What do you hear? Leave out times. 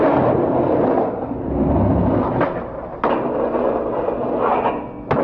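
Skateboard on a metal stair handrail: sharp clacks as the board pops and lands on the rail, the scraping of a crooked grind down it, and wheels rolling on concrete after the landing.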